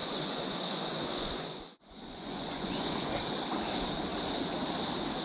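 Shallow stream running over stones and gravel, with a steady high insect chorus over it. The sound drops out for a moment about one and a half seconds in, then resumes.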